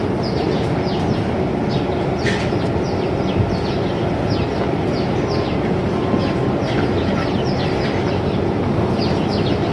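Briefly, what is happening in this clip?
Small birds chirping, short quick calls repeated many times, over a steady low background rumble.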